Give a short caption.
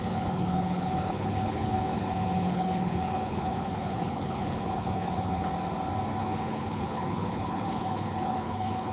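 Cruse CS 185 ST RD planetary scanner running through a scan: a steady machine hum with two held whining tones and a throbbing low hum.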